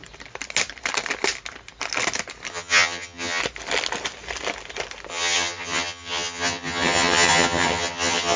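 A clear plastic parts bag crinkling and crackling as hands work it open and pull out motorcycle coupling rubbers. Sharp crackles come about a second in, at a second and a half and at three seconds, and the crinkling is denser in the last few seconds.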